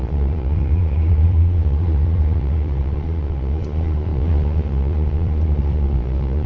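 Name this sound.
truck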